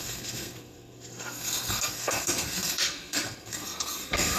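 A utensil stirring onions and garlic in butter in a stainless steel saucepan, scraping and knocking against the pan. Quiet at first, then several sharp scrapes and clinks from about two seconds in.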